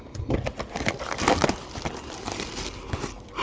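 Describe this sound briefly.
A cardboard trading-card hobby box handled and opened by hand: irregular taps, knocks and crinkling of packaging.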